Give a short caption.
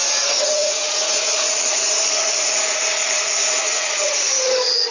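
Grinder with a cutting disc running steadily as it cuts through a printed circuit board, its pitch dipping briefly a few times under load.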